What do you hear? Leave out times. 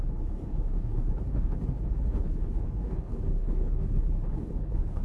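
Vehicle driving on beach sand, heard from inside the cabin: a steady low rumble of engine and tyres.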